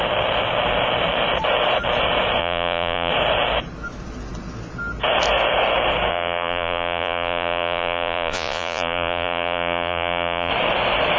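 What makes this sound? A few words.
radio static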